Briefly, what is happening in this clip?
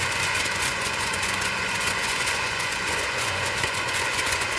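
Black Cat Summer Rain firework fountain spraying sparks with a steady loud hiss.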